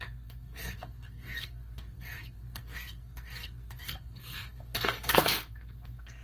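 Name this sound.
file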